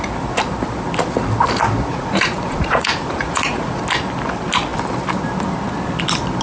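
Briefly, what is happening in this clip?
Biting and chewing a chocolate-coated ice cream bar with nut pieces.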